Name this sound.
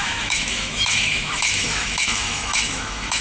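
hammer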